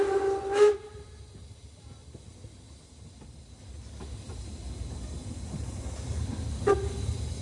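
Steam locomotive whistle: one blast of about a second that cuts off sharply, then a short toot near the end, over the train's running noise.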